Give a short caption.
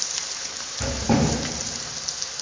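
Coconut oil sizzling steadily in a wide uruli, frying coconut pieces, curry leaves, shallots and spices.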